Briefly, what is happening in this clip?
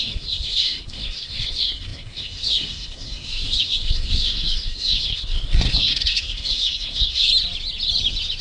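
Dense, continuous high-pitched bird chirping.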